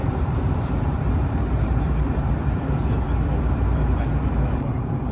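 Steady low roar of an airliner in flight, engine and airflow noise heard from inside the cabin, with a brief faint tick about four and a half seconds in.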